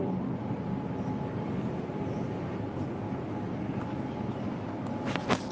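Shopping cart rolling across a store floor: the steady noise of its wheels, with a couple of sharp clicks a little after five seconds in.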